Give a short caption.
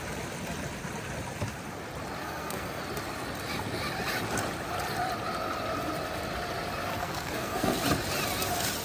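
Electric drivetrain of an Axial SCX6 Honcho 1/6-scale RC crawler whining as it crawls over rocks and dry leaves, with a few sharp knocks of tyres and chassis on rock. A creek rushes steadily underneath.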